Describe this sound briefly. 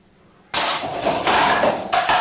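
Toy AWM sniper rifle firing plastic ball bullets.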